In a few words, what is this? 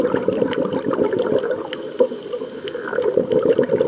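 water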